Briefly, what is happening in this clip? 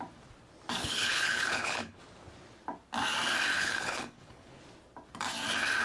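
Freshly sharpened steel card scraper drawn across a wooden board.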